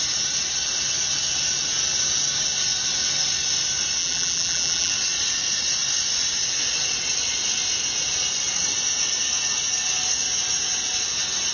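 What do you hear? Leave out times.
Vertical band-saw foam-cutting machine running steadily, a continuous high-pitched hiss from its blade and motor.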